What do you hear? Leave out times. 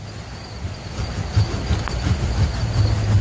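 A small pumpkin-carving saw sawing through a pumpkin's rind around the stem to cut the lid.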